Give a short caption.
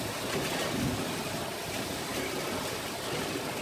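Open-top safari jeep driving along a rough dirt track: steady engine and road noise with rumble from the open frame.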